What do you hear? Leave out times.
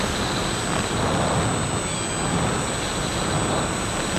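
Twin Dream RC model plane's twin electric motors, heard from an onboard camera.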